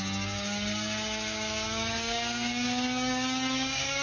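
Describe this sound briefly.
Brushless electric motor spinning the stock 10-inch propeller of an E-Flite Opterra at static thrust, its whine rising slowly in pitch as the throttle is opened.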